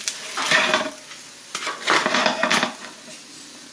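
Toasted croque-monsieur sandwiches being picked up off a ridged nonstick contact-grill plate: light scraping and small clicks of bread and fingers on the hot plate, in two short bouts about a second and two seconds in.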